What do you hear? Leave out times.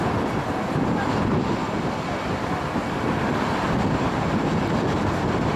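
Airliner's engines running, a high thin whine rising slowly in pitch over a broad rushing noise.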